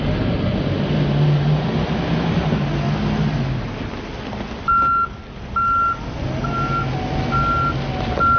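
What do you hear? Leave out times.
2013 Case 580N backhoe loader's diesel engine idling steadily.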